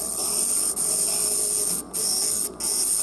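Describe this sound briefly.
Armature of a disassembled Maxon DC motor spinning fast on 12 volts, fed through thin copper reeds held against its commutator as makeshift brushes. It gives a high-pitched whine that cuts in and out about a dozen times as the reeds make and break contact, with a few longer runs.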